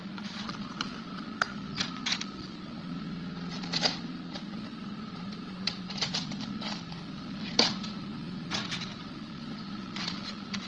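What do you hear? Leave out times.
Small plastic toys clicking and clattering as they are picked out of a plastic storage box and set into a clear plastic egg tray: irregular sharp taps, sometimes several in quick succession, over a steady low hum.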